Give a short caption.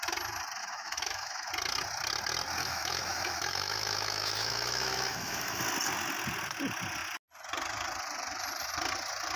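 Belarus 510 tractor's diesel engine running, its revs rising and falling.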